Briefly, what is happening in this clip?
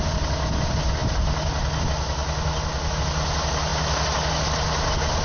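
Diesel farm engine running steadily while a grain cart's unloading auger pours wheat into a semi's grain trailer, over a steady hiss.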